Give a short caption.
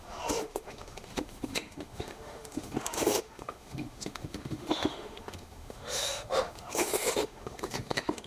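Close-up eating sounds of beef bone marrow.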